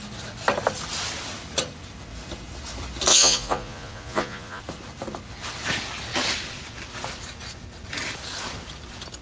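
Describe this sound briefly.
Metal clinks and scrapes of an aluminium intake elbow pipe and its band clamp being handled and fitted onto the engine by hand.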